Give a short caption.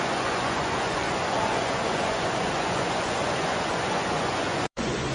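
Flash floodwater rushing and churning through a flooded station entrance: a steady, heavy rush of water.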